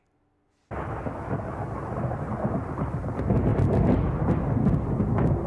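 Thunderstorm: rain with deep rumbling thunder, cutting in suddenly about a second in after a moment of silence, with a few sharp crackles midway.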